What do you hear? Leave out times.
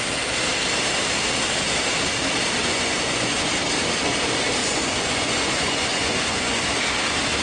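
Container flat wagons of a freight train passing through: a steady rolling rumble of steel wheels on rail, with a rhythmic clickety-clack of wheels over rail joints.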